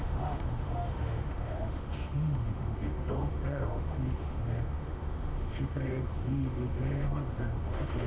neoscenes: Navaho radio on the road